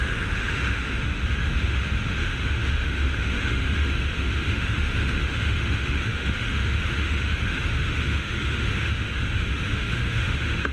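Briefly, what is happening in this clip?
Holden VY Commodore's 3.8-litre V6 engine working hard on a race track, with heavy wind rumble on the microphone.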